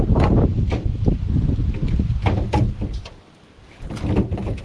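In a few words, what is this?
chainsaw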